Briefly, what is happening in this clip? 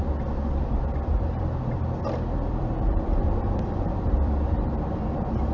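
Inside a moving car: steady low road and engine rumble as the car drives along, picked up by a dashcam.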